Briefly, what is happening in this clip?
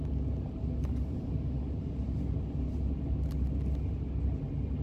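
Passenger train running, a steady low rumble of wheels and running gear with a faint even hum above it, heard from inside the carriage.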